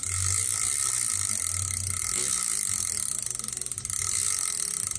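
Large spinning reel being cranked by hand: the gears and rotor run with a steady whir and a faint whine, starting a moment in.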